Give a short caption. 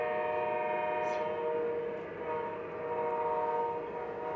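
Sound system of an MTH B40-8 model diesel locomotive blowing its multi-chime horn.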